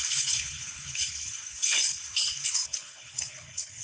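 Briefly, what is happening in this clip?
Mouth sounds of a child eating a sugar-glazed donut: irregular small wet smacks and clicks.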